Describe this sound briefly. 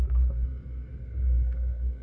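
Snowmobile engine running at speed on the ice.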